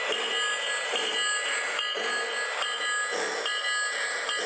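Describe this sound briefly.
A model passenger train running past on the layout's track: a steady rolling noise with repeated clicks of the wheels over the track.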